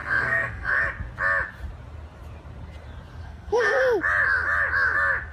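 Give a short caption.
Crows cawing during a fight.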